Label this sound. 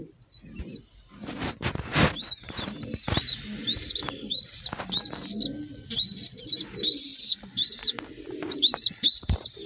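pigeon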